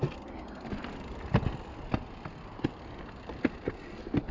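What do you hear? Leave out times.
Mountain bike rolling down dusty, rocky singletrack: a steady rush of tyre and riding noise with frequent sharp knocks and rattles as the wheels hit rocks and the bike jolts.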